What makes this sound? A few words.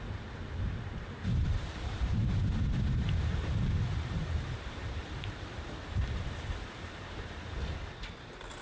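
wind noise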